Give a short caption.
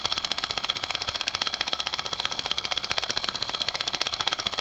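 Cine film projector running: a steady, rapid mechanical clatter from the film advance.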